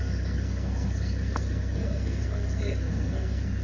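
A vehicle engine idling with a steady low rumble, with short high bird chirps above it and one sharp click about one and a half seconds in.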